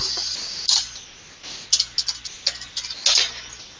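Typing on a computer keyboard: a short run of irregular keystrokes. There is a sharp key press about a second in, a quick cluster of lighter ones around two seconds, and a heavier press just after three seconds.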